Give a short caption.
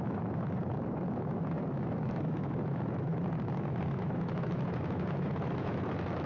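Saturn V rocket's five F-1 first-stage engines at liftoff: a loud, steady, deep rumbling noise that holds without a break.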